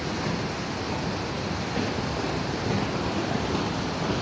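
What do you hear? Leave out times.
Waterfall in flood, heavy brown water pouring over a wide rock ledge.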